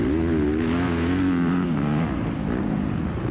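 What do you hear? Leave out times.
Dirt bike engine being ridden hard, its pitch repeatedly rising under throttle and falling as the rider backs off through the turns, over a rushing noise.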